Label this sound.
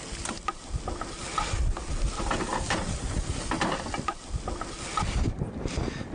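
frying pan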